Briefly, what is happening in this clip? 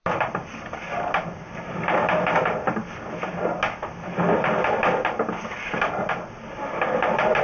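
Sewer inspection camera's push cable being pulled back out of the drain line and onto its reel.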